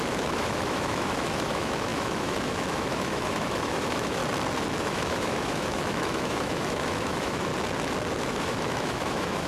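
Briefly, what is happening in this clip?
Cessna 152's four-cylinder Lycoming engine and propeller running steadily in cruise flight, mixed with rushing wind, heard from a camera mounted outside on the fuselage.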